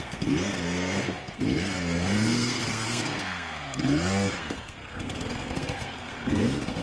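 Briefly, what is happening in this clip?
Dirt bike engine revving up and down over and over as it climbs a loose dirt trail.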